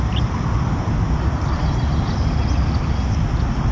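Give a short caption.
Outdoor background noise: a steady low rumble.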